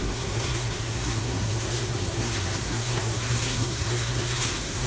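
Chopped cheera (red amaranth) leaves and scrambled egg sizzling gently in a nonstick frying pan on a low flame, uncovered, while a wooden slotted spatula stirs them: soft scrapes and rustles over a steady hiss, with a low steady hum underneath.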